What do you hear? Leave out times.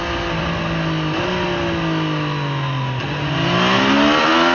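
Triumph Street Triple 765RS three-cylinder engine heard from the rider's seat at road speed, its pitch falling and rising with the throttle.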